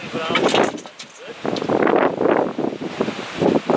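People talking, with wind on the microphone.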